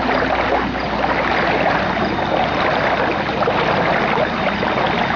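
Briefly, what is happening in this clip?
Water lapping and trickling against a small fishing boat as it moves slowly.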